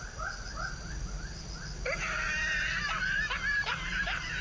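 Animal calls: a string of short rising chirps, about three a second, joined about two seconds in by a denser chorus of many overlapping rising calls.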